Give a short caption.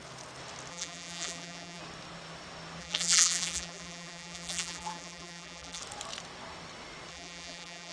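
Liquid poured from a plastic jar, splashing in short bursts onto a potted plant's leaves and soil. Later come sharp plastic clicks and knocks as the jar is set down and its screw lid put on.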